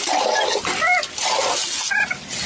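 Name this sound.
chicken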